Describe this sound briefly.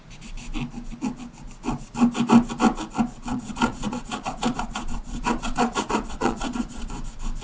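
A pointed wooden stylus scratching the black coating off a scratch-art page in rapid short strokes.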